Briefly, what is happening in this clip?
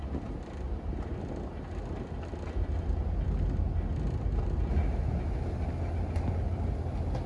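Steady low rumble of a car ferry's engines heard from the open deck while under way.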